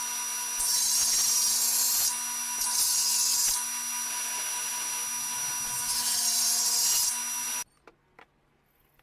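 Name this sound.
power saw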